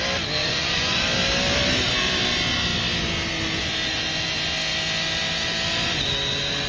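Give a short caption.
Triumph Daytona 765 Moto2's three-cylinder engine through its stock exhaust, ridden on the road.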